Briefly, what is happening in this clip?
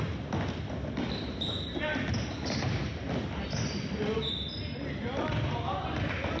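Basketball bouncing on a hardwood gym floor during play.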